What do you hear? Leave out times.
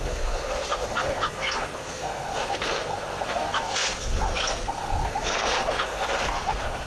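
Busy waterhole soundscape of many short, repeated waterbird calls and chirps.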